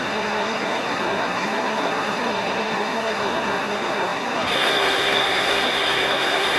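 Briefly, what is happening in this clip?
Steady rushing in-flight noise in a Boeing E-3 Sentry's cockpit, airflow and jet engines, with a faint steady hum.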